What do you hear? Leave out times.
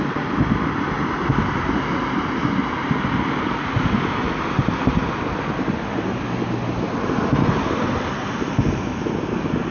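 Distant aerial fireworks.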